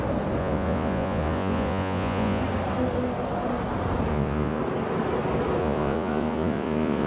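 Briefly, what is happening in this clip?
Steady motorway traffic noise with vehicle engines running, a continuous hum with no sudden events.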